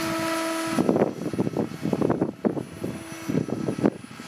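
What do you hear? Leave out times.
Electric SAB Goblin 500 RC helicopter in flight: a steady motor and gear whine that shifts pitch several times as the head speed and load change.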